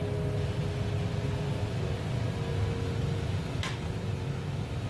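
Steady low hum of a kitchen fan with a faint whine over it, and one sharp tap about four seconds in.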